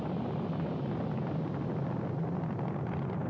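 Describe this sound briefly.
Saturn V rocket's five F-1 first-stage engines at liftoff and during the climb: a steady, deep rumble of noise that holds with little change throughout.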